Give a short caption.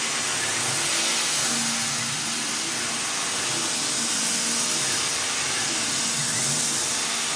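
Tormach CNC mill cutting a chamfer around the contour of an aluminium plate: a steady hiss and hum from the running spindle, with lower tones gliding up and down as the machine follows the curves of the part.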